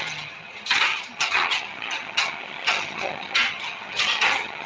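Sharp clicks and clacks at irregular intervals, about ten in five seconds.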